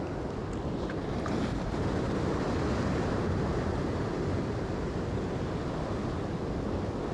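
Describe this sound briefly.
Surf breaking and washing against jetty rocks, with wind buffeting the microphone.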